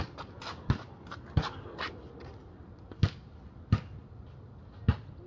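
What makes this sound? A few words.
basketball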